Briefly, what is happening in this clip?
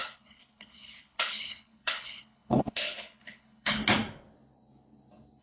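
Metal fork clinking and scraping against a small aluminium saucepan and frying pan as boiled eggs and spinach are scraped out of the saucepan into the frying pan.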